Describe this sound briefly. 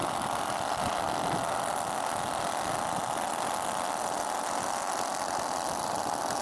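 The four engines of a large-scale radio-controlled B-17 model run steadily at low power as it taxis, giving a continuous even drone.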